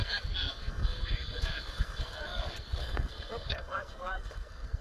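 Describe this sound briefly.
Wind buffeting the microphone on a kayak in choppy water, with waves slapping and splashing against the hull.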